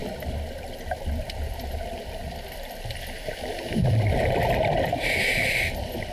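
Scuba diver breathing through a regulator underwater: a short hissing inhale near the start and again about five seconds in, and a loud gurgling rush of exhaled bubbles about four seconds in, over a steady underwater rumble.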